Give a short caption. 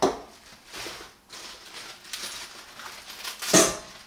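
Kitchen tap running into a stainless-steel sink while a batch of young napa cabbage (eolgari) is rinsed.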